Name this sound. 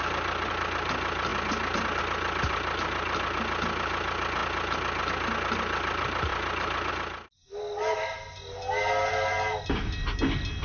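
toy tractor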